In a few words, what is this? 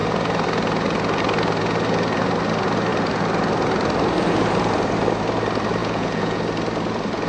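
helicopter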